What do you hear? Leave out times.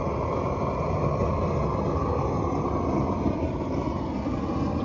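Propane weed-burner torch flame blasting against a log to char its surface, a steady rushing noise whose tone sweeps slowly up and down as the flame moves over the wood.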